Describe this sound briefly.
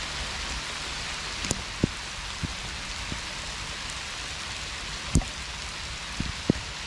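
Heavy rain squall falling steadily, an even hiss.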